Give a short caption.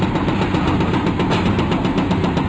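Several Caterpillar hydraulic excavators running under load while breaking up a concrete overpass.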